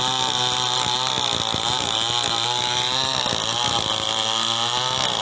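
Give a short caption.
STIHL chainsaw running and cutting through tree limbs and logs, its engine pitch rising and falling as it revs and loads in the wood.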